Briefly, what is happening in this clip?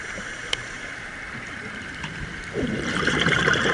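A scuba diver breathing through a regulator, heard underwater: slow cycles of loud inhale hiss and exhaled bubbles rumbling, about four loud stretches, with a faint steady water hiss between them.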